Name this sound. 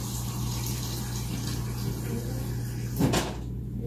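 water tap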